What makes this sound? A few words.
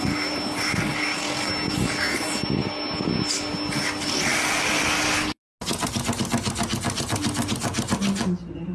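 vacuum cleaner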